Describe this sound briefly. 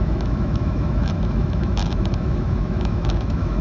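Steady roar inside the cabin of a Boeing 737-800 on final approach: its CFM56-7B engines and the rush of air over the airframe, with a faint steady hum.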